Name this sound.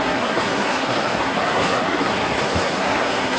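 background noise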